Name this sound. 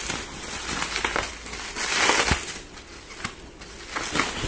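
bubble wrap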